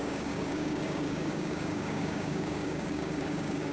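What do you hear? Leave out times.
Helicopter running on the ground, its turbine giving a steady whine over a fast, even beat of the rotor blades.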